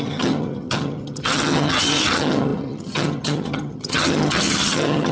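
Cordless drill driver with a nut-driver socket running in about three bursts, a second or so each with short pauses between, as it tightens the bolts holding a caster's mounting plate to a steel tool cart.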